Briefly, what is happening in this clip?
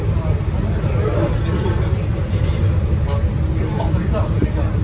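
Cabin noise of an MAN NL323F single-deck city bus moving slowly: a steady low rumble from the engine and running gear, heard from inside near the front.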